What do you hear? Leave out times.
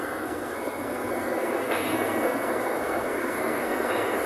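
Freight train's louvred box wagons rolling past close by.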